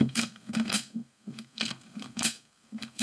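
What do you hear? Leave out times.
Butler Creek loader pressing .22 LR rounds one by one into a Ruger 10/22 magazine.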